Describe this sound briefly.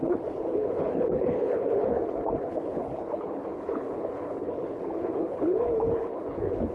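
Bare skin rubbing and squeaking against a water slide on a slow ride down, with scattered small knocks.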